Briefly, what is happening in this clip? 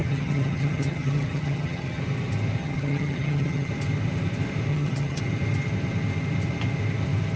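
Claas Axion 850 tractor's six-cylinder diesel engine running steadily under load, pulling a reversible plough through the soil. It gives a deep, even drone with a thin steady whine above it.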